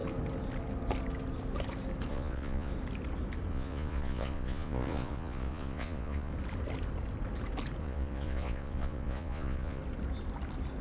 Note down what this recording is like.
Berlin Plänterwald, at the river Spree, place revisited, on an early spring day. During the first minute, the rusty squeeky ferris wheel from the nearby abandoned fun fair can be heard, turning in the wind, also sounds from the power plant and cement factory, they seem to be in operation all the time. (Sony PCM D50, DPA 4060)